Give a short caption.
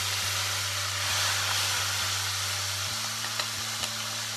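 A slab of boiled pork belly deep-frying in hot oil: a loud, steady sizzle that eases off slowly, with a few small pops of spattering oil.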